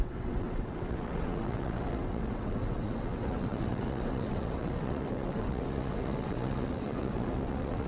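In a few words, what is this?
bulldozer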